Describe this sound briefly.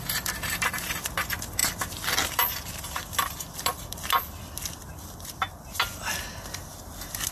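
Threaded 3/4-inch steel pipe being screwed by hand into pipe fittings: scattered metallic clicks, clinks and scrapes of the pipe and threads, with a few sharper clinks.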